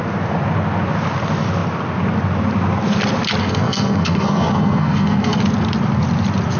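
Steady low wind rumble on the microphone, with a quick run of light clicks and taps in the middle.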